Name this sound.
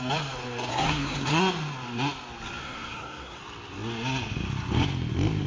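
dirt bike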